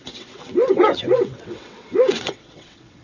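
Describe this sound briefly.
A dog barking in quick runs.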